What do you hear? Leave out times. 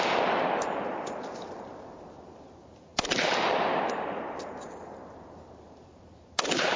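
Glock 20 10mm pistol firing hand-loaded cast-lead rounds, slow aimed single shots.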